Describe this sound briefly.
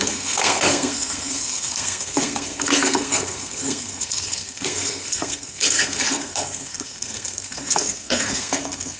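A wooden spatula stirring and scraping chicken pieces in thick masala around a nonstick pan, in many short, irregular strokes, over a steady sizzle of the meat frying. The curry is being fried down, stirred until its remaining water cooks off.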